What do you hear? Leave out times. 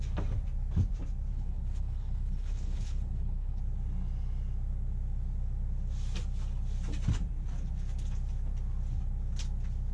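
A steady low machine hum, with irregular knocks and clicks from handling the boards and wiring while working on the ceiling.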